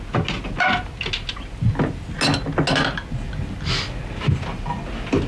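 Glasses and bottles clinking and knocking on a table as drinks are handled: a series of short, sharp clinks at irregular intervals, the loudest two about halfway through.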